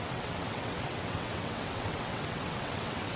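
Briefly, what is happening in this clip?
Steady, even wash of outdoor noise, like rain or running water.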